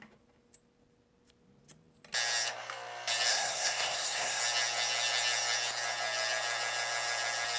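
A few faint clicks, then about two and a half seconds in an electric scroll saw starts running steadily, its blade cutting a piece of hardwood with a dense buzz over a low hum.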